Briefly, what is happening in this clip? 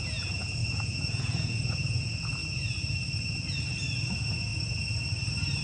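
Steady high-pitched insect drone made of two even tones.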